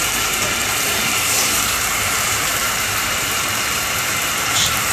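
Zalabia, balls of yeast dough, deep-frying in a pot of hot oil, with a steady sizzle of bubbling oil.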